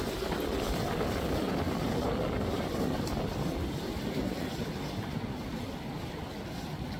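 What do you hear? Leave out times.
Motorboats passing on choppy water.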